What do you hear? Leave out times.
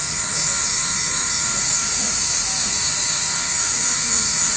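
Cordless electric hair clipper buzzing steadily as it cuts a man's short hair at the sides and nape.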